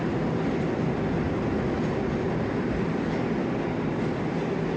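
An 11-car New York City subway 7 train of R188 New Technology cars pulling out of the station right alongside, a steady loud rumble as the cars run past.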